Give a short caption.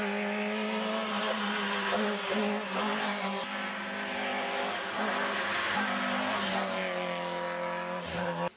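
Rally car engines running at high revs through a corner, the pitch stepping with gear changes, with tyres squealing. The sound cuts abruptly a couple of times.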